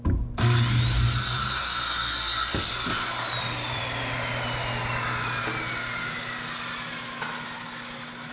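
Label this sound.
circular saw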